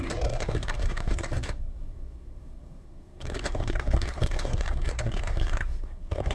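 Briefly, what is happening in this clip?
Typing on a stock HHKB Pro 2 with 45 g Topre electrocapacitive switches and PBT keycaps.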